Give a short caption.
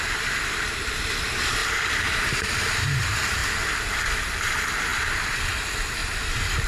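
Rushing whitewater of river rapids around a kayak, a steady hiss of churning water with a low rumble beneath.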